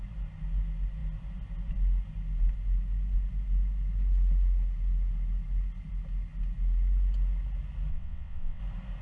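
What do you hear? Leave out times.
Low, steady rumble of a car driving slowly, heard from inside its cabin: engine and tyre noise with gentle swells in loudness.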